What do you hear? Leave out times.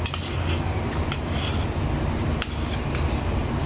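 Metal spoon clinking and scraping against a stainless steel bowl now and then while eating, over a loud, steady low rumble.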